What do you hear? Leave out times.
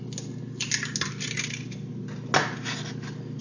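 Raw eggs being cracked one after another.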